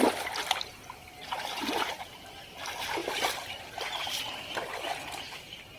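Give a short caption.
Shallow pond water splashing and sloshing in irregular bursts as hands gather a cast net and grope for fish underwater. A bird's short, falling chirps repeat in between.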